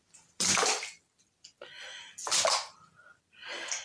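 Footsteps splashing through shallow standing water on a flooded basement floor, one step about every two seconds.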